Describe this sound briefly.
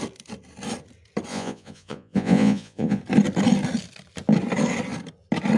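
A metal curry spoon scraping and crunching through thick freezer frost. The crunches come in two long runs of rapid, crisp strokes.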